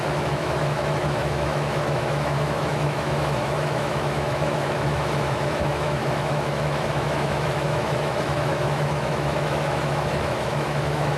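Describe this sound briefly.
Packard 99319 single-speed 1/5 hp electric motor running at its rated 1050 rpm, spinning a 20-inch four-blade LAU propeller at 27° pitch. A steady motor hum over the even rush of air moved by the blades.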